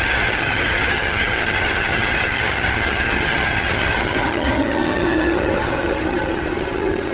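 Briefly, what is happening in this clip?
Train passing through the station.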